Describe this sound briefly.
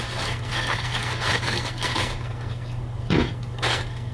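Clear plastic packaging crinkling as new metal winch solenoids are unwrapped, with five sharp knocks as they are set down on a workbench, over a steady low hum.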